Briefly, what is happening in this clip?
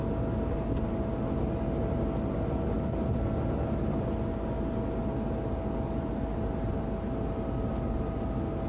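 Volvo B9TL double-decker bus heard from inside while driving: the engine cooling fan whines steadily in a hoover-like drone over engine and road rumble.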